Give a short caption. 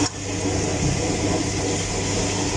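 Boiled noodles drained from a pot into a plastic colander in a stainless steel sink: hot water pouring and splashing down, over a steady hiss.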